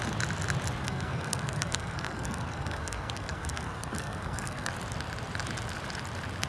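Bed of hot campfire embers crackling, with many small sharp pops and ticks over a soft steady hiss, as pine sap warms in a birch bark cup set among them.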